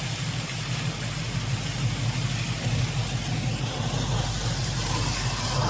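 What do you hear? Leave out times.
Water of a small waterfall splashing down a rock face, a steady rushing hiss over a steady low hum.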